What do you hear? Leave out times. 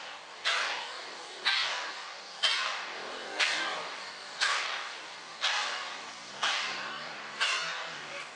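Nickel Plate Road 765, a 2-8-4 Berkshire steam locomotive, working at low speed as it pulls away with its train.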